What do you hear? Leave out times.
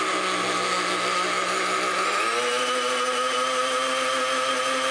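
Countertop blender running steadily as it purees hot barbecue sauce made with dried chili peppers.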